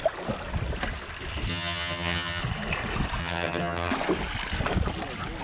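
Wind rumbling on the microphone, with water washing around a small boat and a few faint knocks and splashes.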